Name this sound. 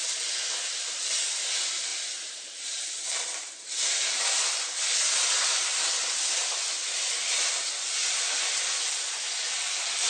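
sizzling oil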